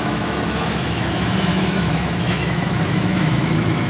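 Steady low background rumble with a faint hiss, swelling slightly in the middle and easing toward the end.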